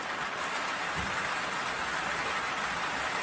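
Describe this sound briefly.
Steady rain falling, an even hiss of many drops.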